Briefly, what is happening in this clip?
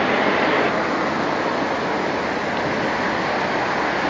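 Steady wash of distant city traffic noise, with no single vehicle standing out.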